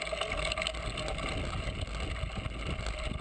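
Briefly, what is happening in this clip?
Wind rushing over the microphone of a rider-mounted camera, mixed with the constant rattle of a cyclocross bike being raced over rough ground.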